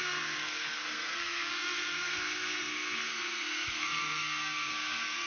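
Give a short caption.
Handheld rotary tool with a sanding drum grinding a rusty metal rod: a short click.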